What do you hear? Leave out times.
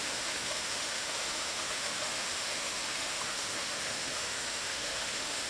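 Water running steadily: a small stream pouring down and trickling over rocks and wet ground.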